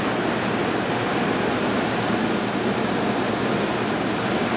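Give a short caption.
Automatic soft-cloth car wash running: a steady rush of spraying water and spinning cloth wash strips.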